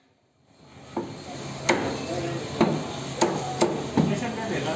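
Meat cleaver chopping chicken pieces on a round wooden chopping block: about six sharp chops at an uneven pace, the first about a second in.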